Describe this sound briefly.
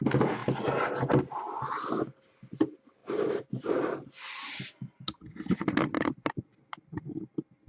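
Foil-wrapped trading card boxes being slid out of a cardboard shipping case and stacked on a desk: irregular rustling and scraping of cardboard and wrapping, with short knocks as the boxes are set down.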